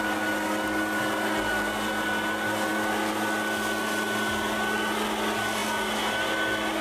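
Echo PB-580T gas backpack leaf blower running at high throttle, its two-stroke engine holding one steady pitch over the rush of air from the nozzle as dry leaves are blown across the lawn.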